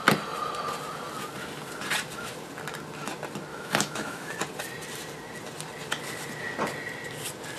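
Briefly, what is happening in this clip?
Sheets of cardstock and a dark red sheet being handled and slid over a cloth-covered bench: soft paper rustling with scattered light taps and clicks.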